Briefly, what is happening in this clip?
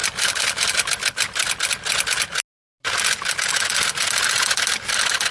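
Typewriter keys clacking in a rapid run of keystrokes.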